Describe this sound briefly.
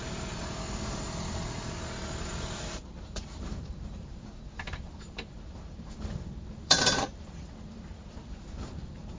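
Small electric sprayer running: a motor hum under the hiss of water spraying onto worm bedding, in three stretches with two short breaks.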